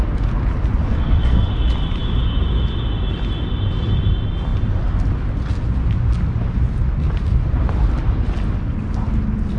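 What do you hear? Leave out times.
Outdoor street ambience: a steady low rumble.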